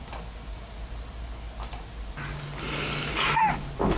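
A few faint computer-mouse clicks in a quiet room. Video playback then starts with a steady low hum, and a short loud burst of voice comes near the end.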